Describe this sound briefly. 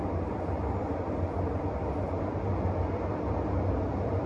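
Steady running rumble of a Hong Kong MTR M-Train (Metro-Cammell EMU) heard from inside the carriage as it travels along the line.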